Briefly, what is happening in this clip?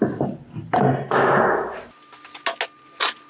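A wooden workpiece being handled, set and clamped against a plywood tenon jig on a table saw.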